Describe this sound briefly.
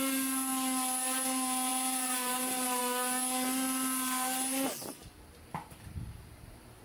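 Harbor Freight Chicago Electric 6-inch random orbital polisher buffing polish on a headlight lens.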